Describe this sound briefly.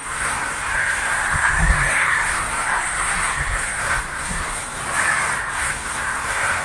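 Crows cawing repeatedly, with a faint steady high-pitched tone underneath.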